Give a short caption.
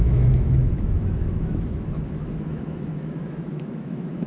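Handheld metal-detecting pinpointer probe beeping.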